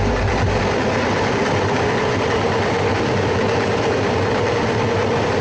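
Hartridge 800 diesel injection pump test bench running steadily, driving an injection pump during calibration.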